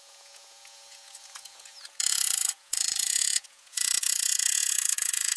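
Stick electrode arc welding: after about two seconds of quiet, the arc strikes and crackles in three bursts, the first two short and the last nearly two seconds long.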